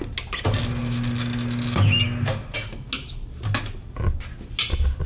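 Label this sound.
tire changer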